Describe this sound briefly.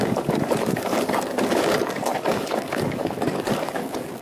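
Mountain bike descending a rough downhill trail: tyres rolling and crunching over dirt and rock, with frequent irregular rattles and knocks from the bike over the bumps.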